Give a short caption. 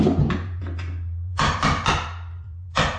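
Claw hammer striking a pry bar driven under old wooden tack strip to pop it off the concrete subfloor: sharp metal knocks in quick groups of two to four, with short pauses between groups.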